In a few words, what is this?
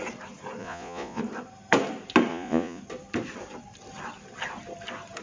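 spatula stirring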